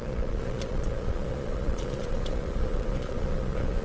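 Steady low room hum with a faint steady tone, over which scissors make a few faint clicks while cutting a strip of black tape lengthwise in half.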